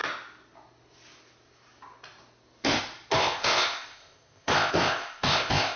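Gaming chair's plastic back cover being smacked by hand to snap it onto its clips over the seat-to-backrest attachment point: sharp knocks, one, then three, then four in quick succession.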